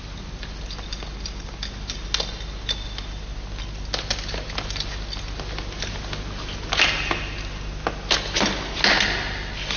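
Scattered small clicks and clinks of the electric chair's ankle restraints being buckled and fastened, with a few louder clicks between about six and a half and eight and a half seconds in.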